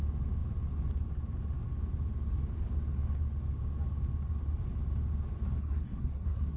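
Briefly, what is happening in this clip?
Tecnam P2002JF light aircraft's Rotax 912 four-cylinder engine and propeller running steadily, a deep even drone heard inside the cockpit.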